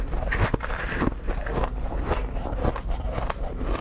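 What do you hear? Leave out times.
Close-miked crunching and chewing of mouthfuls of crushed ice, a dense crackle of small breaking crystals, mixed with a metal spoon scraping and scooping through the ice in a metal bowl.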